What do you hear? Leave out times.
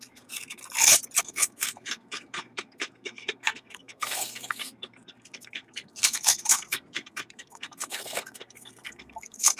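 Close-miked mouth sounds of eating: wet chewing of a piece of Korean melon.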